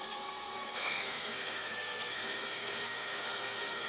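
Cordless drill with a small bit running steadily, drilling a pilot hole through a boat hull's fibreglass gel coat. The motor whine surges and drops slightly in pitch about a second in, as the bit bites, then holds steady.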